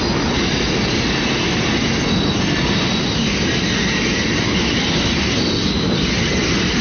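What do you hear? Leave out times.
Freight cars rolling past: a steady rumble of steel wheels on rail.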